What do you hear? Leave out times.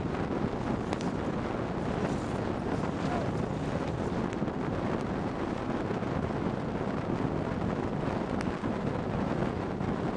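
Wind buffeting the microphone on the deck of a sailing barge: a steady, loud rushing noise.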